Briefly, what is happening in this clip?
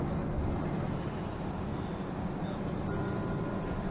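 MAN NG 363 Lion's City GL articulated city bus heard from inside the passenger cabin: a steady low rumble of the diesel engine and running gear.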